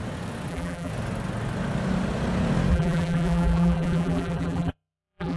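Road traffic: cars driving past, engines and tyres, with one car's engine hum rising and falling as it goes by in the middle. The sound cuts out completely for about half a second near the end.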